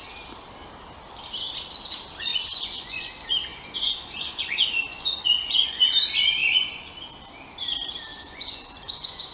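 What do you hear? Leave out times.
Several woodland birds singing at once, a busy mix of short high chirps, whistles and warbling phrases over a faint outdoor hush.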